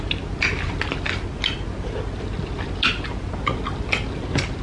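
Close-miked eating sounds: chewing and wet lip smacks from someone eating grilled fish with her fingers, about a dozen short, sharp clicks at uneven intervals.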